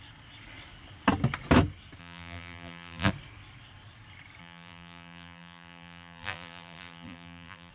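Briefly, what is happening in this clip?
Clay donabe rice pot handled as cooked rice is served.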